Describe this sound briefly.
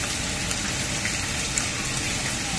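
Steady rain falling, with many separate drops ticking and a few louder drips standing out.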